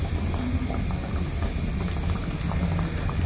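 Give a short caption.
A hand squelching and sloshing thick batter in a clay pot, mixing it by hand.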